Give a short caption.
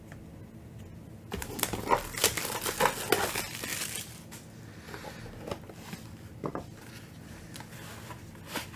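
Hands handling trading-card packaging and tearing open a foil card pack: crinkling and tearing rustles with scattered clicks.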